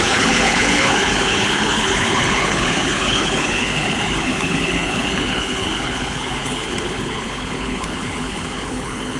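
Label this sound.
electric train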